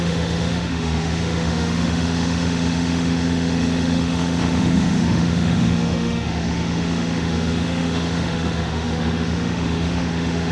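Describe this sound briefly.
Caterpillar 340D2 L hydraulic excavator's diesel engine running at steady high revs while loading coal.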